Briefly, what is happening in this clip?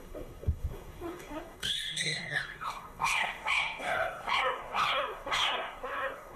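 Newborn puppy whimpering and squealing in short, high cries that rise and fall.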